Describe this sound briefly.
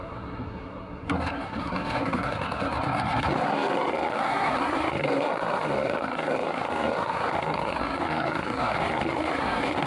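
Krisbow generator's small petrol engine, its carburettor cleaned after long storage, running.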